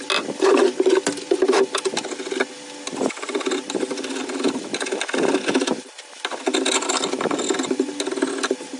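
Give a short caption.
Dried glue squeeze-out being scraped off a glued-up hardwood board, in irregular scraping strokes with some sharper knocks.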